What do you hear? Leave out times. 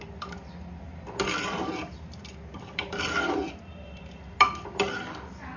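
Steel ladle stirring thick curry in a metal pressure cooker, scraping and rubbing against the pot in several short strokes.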